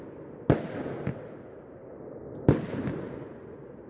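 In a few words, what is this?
firework cake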